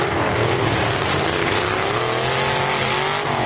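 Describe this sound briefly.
Several demolition derby cars' V8 engines running and revving hard at once, their pitch rising and falling over and over, with now and then a sharp knock from a collision.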